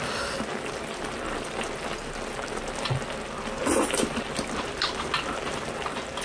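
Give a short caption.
Close-up eating sounds of a person chewing braised kimchi and pork, with a couple of louder wet mouth noises and a few sharp clicks of metal chopsticks against the dishes.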